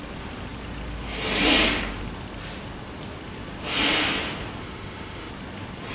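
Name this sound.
breathing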